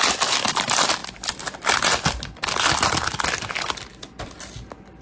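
Foil wrapper of a 2021 Bowman Draft baseball card pack crinkling and tearing as it is ripped open and the cards slid out. The crinkling stops about three and a half seconds in, leaving only faint ticks of the cards being handled.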